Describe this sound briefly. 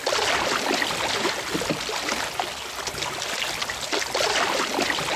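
Choppy lake water lapping and splashing against a canoe paddled through wind-driven waves, with wind rumbling on the microphone.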